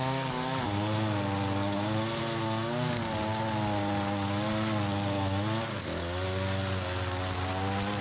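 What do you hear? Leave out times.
Echo SRM-225 gas string trimmer's small two-stroke engine running at high throttle as the line cuts through tall, overgrown grass, its pitch wavering up and down.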